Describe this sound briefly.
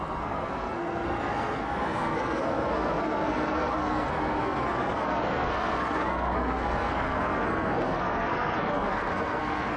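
Steady motorway traffic: heavy lorries and cars passing, with tyre noise on the road surface and low diesel-engine rumble that swells several times as trucks go by.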